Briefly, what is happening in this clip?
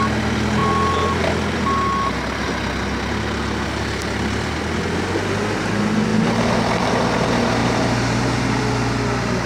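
Diesel engines of a dump truck and crawler excavators running steadily.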